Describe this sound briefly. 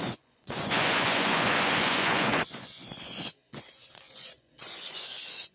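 Electric bench grinder's abrasive wheel grinding the steel edge of a sickle blade, a steady gritty rasp of metal on stone.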